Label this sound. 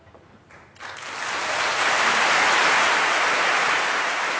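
audience applause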